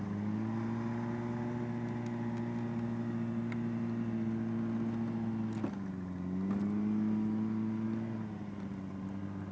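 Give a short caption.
Buran snowmobile's two-stroke engine ticking over quietly.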